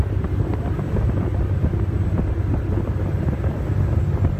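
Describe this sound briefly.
High-speed passenger ferry's engines running steadily underway, a constant low drone under the rushing of wind and churned water.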